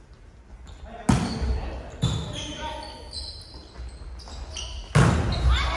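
Volleyball hits ringing through a large gym hall: a sharp strike about a second in, another just after two seconds, and the loudest near the end. Players' voices call out in between.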